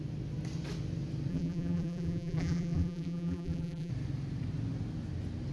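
A steady low rumble, a little louder about two to three seconds in, with a few short faint scratchy noises, two of them close together about a second in.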